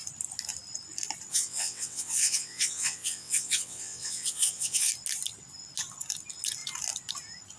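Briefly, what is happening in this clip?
A raw crab's shell being cracked and its top shell pried off by hand: a run of small, irregular cracks and clicks.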